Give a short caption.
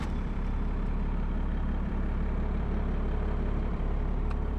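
Compound-turbocharged Cummins diesel in a Dodge Ram being started.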